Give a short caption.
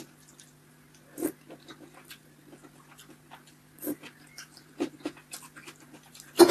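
A person eating noodles: short slurps and chewing, with a fork and spoon now and then knocking and scraping against a ceramic bowl.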